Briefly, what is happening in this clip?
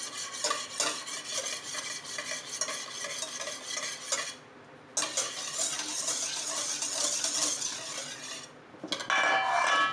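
Balloon whisk beating egg and sugar in a stainless steel bowl.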